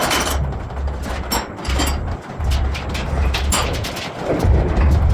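Workshop noise: scattered light knocks and clanks over a low rumble, with one heavier thump about four and a half seconds in.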